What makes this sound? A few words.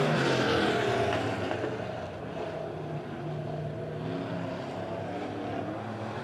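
race car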